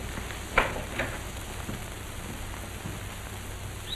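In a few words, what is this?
doorbell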